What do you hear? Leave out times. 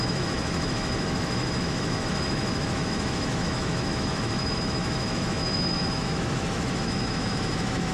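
Helicopter turbine and rotor running steadily: a loud, even rush heavy in the low end, with a thin, steady high whine on top.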